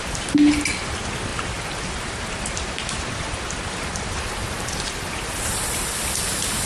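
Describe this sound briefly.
Water trickling onto a heap of crumpled plastic wrap, a steady fine pattering hiss like rain with scattered small ticks.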